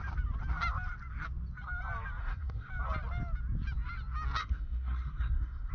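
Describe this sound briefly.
A flock of Canada geese honking and calling, many overlapping calls close by, over a steady low rumble.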